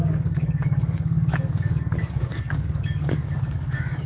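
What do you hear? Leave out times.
Cattle walking on a dry dirt yard: scattered, irregular hoof steps and scuffs over a steady low rumble.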